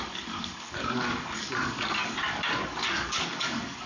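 Domestic pigs in a pen calling: a quick run of short grunts and squeals from about a second in.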